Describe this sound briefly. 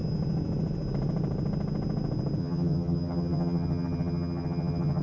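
Robinson R66 helicopter in flight: its turbine engine and rotor run steadily, a dense low drone with a thin, steady high whine over it.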